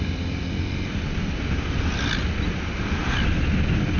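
TVS Apache 200 4V single-cylinder engine running while riding, under a steady rush of wind on the microphone, growing gradually louder. Two brief hissing gusts come about two and three and a half seconds in.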